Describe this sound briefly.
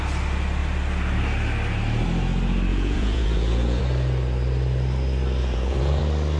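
Fire ladder truck's diesel engine running loud as it pulls away, its pitch stepping up and down.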